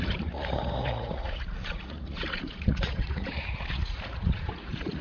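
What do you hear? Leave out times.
Water swishing and swirling as a rod tip and musky lure are swept through the water at the boat's side in a figure-eight for a following fish, with small splashes and clicks and a low wind rumble on the microphone.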